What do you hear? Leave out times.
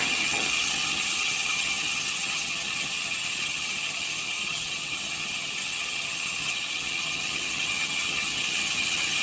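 Large sawmill band saw running steadily as eucalyptus planks are fed through and ripped, giving a continuous loud hiss with a high-pitched edge.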